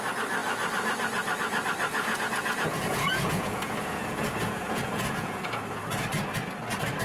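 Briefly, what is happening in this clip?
De Havilland DHC-2 Beaver's Pratt & Whitney R-985 nine-cylinder radial engine being started: a whine rising in pitch as it cranks.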